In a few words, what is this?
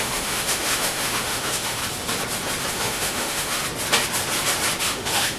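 paintbrush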